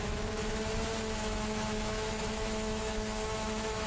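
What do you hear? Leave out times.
DJI Mavic quadcopter drone's motors and propellers running steadily in flight: a steady whine of several held tones that waver slightly in pitch, over a rough low rumble.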